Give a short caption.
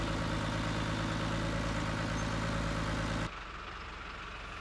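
Cat D3C dozer's diesel engine running loudly at a steady speed.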